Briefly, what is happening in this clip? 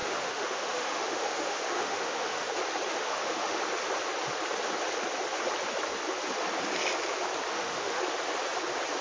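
Fast-flowing mountain stream running over rocks and small cascades, a steady even rush of water.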